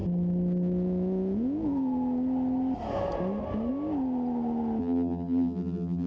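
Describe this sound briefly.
Nissan S13's engine under hard load, heard from inside the cabin while drifting. The revs climb and fall again and again.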